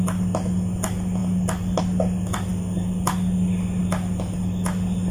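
Pencil drawing a dashed hidden line on paper along a drafting template: faint, irregular short ticks, about two a second, one for each dash. A steady low hum runs underneath.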